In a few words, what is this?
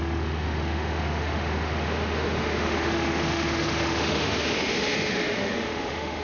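road roller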